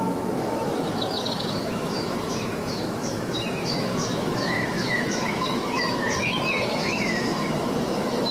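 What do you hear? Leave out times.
Outdoor ambience with songbirds singing over a steady low background noise.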